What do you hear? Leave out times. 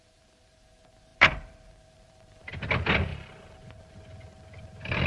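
A sharp click and a short rattle.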